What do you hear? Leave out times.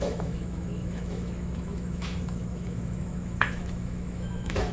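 Trading cards and a plastic card sleeve being handled: soft slides and light clicks.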